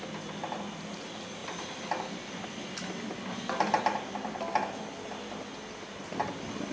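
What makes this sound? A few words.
cooking pot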